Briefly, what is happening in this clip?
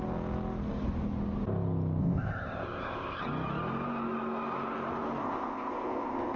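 Car engine revving hard, its pitch holding, dropping and climbing again over and over as it is driven.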